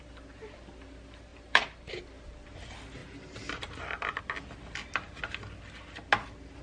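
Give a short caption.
Small plastic clicks and knocks as a baby bottle is made up.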